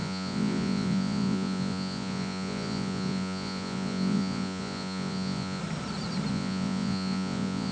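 Outdoor field ambience: a steady low rumble with a faint high chirp repeating every second or so.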